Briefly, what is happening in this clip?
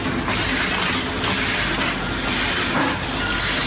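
Bobst SP 1080-E automatic platen die-cutting press running: a steady, loud machine clatter with a rapid, even clacking rhythm.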